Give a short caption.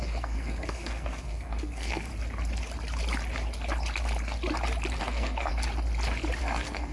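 Lake water lapping and trickling against a pier, full of small irregular splashes, over a steady low rumble.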